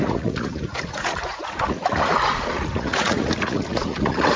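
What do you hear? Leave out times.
Wind buffeting the microphone over water sloshing against a small boat's hull, with scattered small knocks.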